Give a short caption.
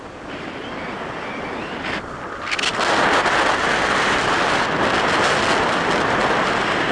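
Airflow buffeting the camera's microphone in tandem paragliding flight.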